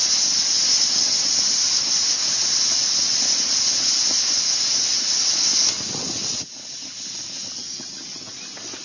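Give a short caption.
Steam hissing hard from a homemade boiler's spring-loaded pressure relief valve, an old air-conditioner check valve, venting at about 20 psi because the engine is not using enough steam.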